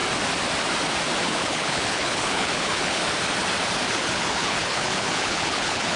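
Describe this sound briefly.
Waterfall: water pouring down a rock face and crashing onto the rocks and pool below, a loud, steady rush with no break.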